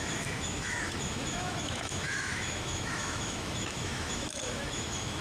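Crows cawing repeatedly, short calls spread through, with a few sharp clicks about two and four and a half seconds in.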